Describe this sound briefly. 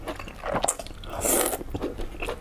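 Close-miked chewing and biting of soft, chewy cooked intestines, with wet mouth clicks throughout. Several louder slurps come through it as long strips are sucked in from the chopsticks.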